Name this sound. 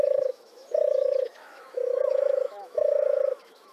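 dove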